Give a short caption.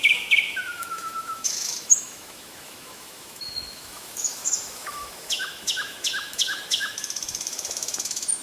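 A songbird singing at night.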